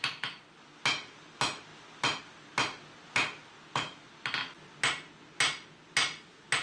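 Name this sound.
forging hammer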